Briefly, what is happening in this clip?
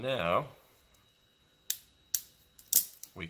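3D-printed resin support struts being twisted and snapped off a printed denture base: several sharp single snaps.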